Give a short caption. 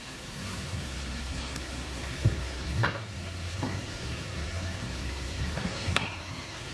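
Chopped onions with cumin seeds sizzling steadily in hot oil in a nonstick frying pan as they are sautéed toward brown.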